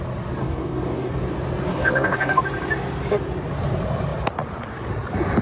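Inside a car's cabin while driving: steady engine and road rumble. A run of short high beeps comes about one and a half seconds in, and a couple of sharp clicks come near the end.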